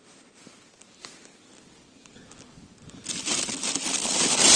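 A few faint clicks, then from about three seconds in a loud crinkling rustle of a bag lasting about two seconds, as a freshly caught fish is put into it.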